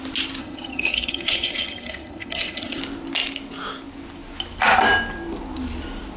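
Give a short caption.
Pills and a small glass pill bottle handled by hand: scattered small clicks and a short rattle.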